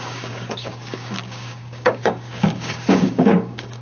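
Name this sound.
paper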